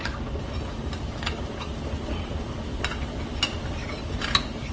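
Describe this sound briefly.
Metal utensil clinking lightly against a small bowl while cornstarch slurry is stirred.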